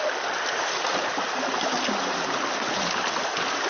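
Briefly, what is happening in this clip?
Shallow river running steadily over rocks, broken by a few short splashes and knocks as a 3-inch PVC hand suction tube is worked in the water.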